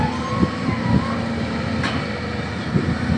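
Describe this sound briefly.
LiuGong 939E long-reach excavator's diesel engine running steadily under hydraulic load as it digs sand, with several sharp knocks from the working machine.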